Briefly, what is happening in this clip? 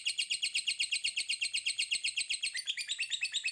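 Lovebird giving the long, rapid chattering trill called 'ngekek panjang': an unbroken run of fast, shrill, high notes.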